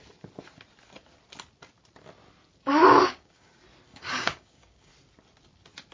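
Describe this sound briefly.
Handling noise of black leather heeled ankle boots being pulled on: scattered rustling of leather and clothing and light knocks on a wooden floor.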